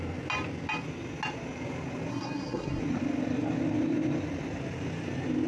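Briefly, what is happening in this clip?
A steel spoon clinking and scraping on a flat metal pan as whole coriander and cumin seeds are stirred while dry-roasting.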